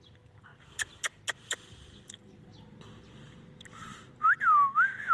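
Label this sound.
parakeet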